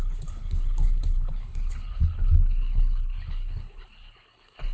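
A stylus clicking and tapping against a tablet screen in quick repeated strokes as an area is hatched in by hand. The clicks thin out and stop a little before the end.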